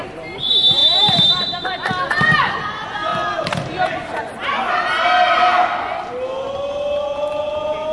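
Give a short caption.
Volleyball arena sound between rallies: spectators' voices and calls with scattered sharp knocks, such as a ball being bounced or clappers.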